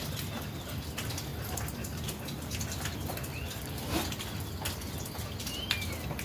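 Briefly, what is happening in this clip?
Outdoor farmyard ambience: a low steady rumble with scattered light clicks and rustles, and a few short bird chirps.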